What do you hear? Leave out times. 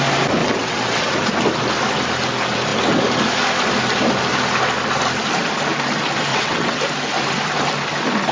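A small fishing boat's engine running steadily under way, with water rushing along the hull and wind on the microphone.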